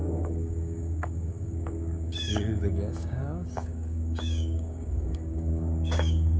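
A bird calling with short falling chirps about every two seconds, over a steady high insect drone and a steady low hum.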